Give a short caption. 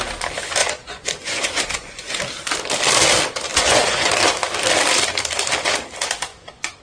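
Shoe-box packaging being unwrapped and handled.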